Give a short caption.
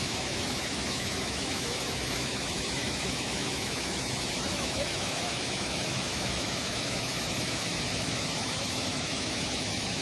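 Waterfall running in flood, brown floodwater pouring over rock ledges in a steady, loud rush of water.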